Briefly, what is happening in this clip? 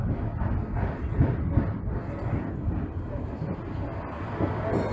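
Konstal 803N tram running along street track, heard from the driver's cab.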